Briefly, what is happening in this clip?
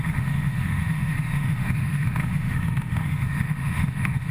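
Steam locomotive 475.179 running at about 100 km/h, heard right beside its driving wheel: a steady, dense rumble and rush of wheels, rods and running gear on the rails, with no change in pace.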